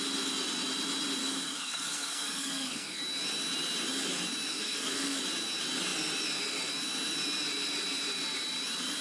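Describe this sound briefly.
Drill running at low speed, turning a reamer inside the valve guide of a Briggs & Stratton flathead engine's block to open the guide up for a bushing.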